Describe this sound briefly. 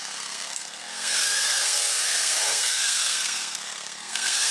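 Pole saw on a Honda GX50-copy four-stroke kombi engine cutting overhead tree branches: the single-cylinder engine revs up and down under load while the chain rasps through the wood.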